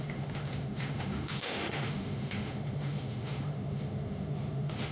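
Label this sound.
plastic wrapper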